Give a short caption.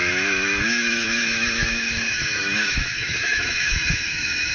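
1975 Kawasaki KX400 two-stroke single-cylinder engine revving up and falling off again and again as the dirt bike is ridden hard over a motocross track. A steady rush of wind and scattered low knocks run under it.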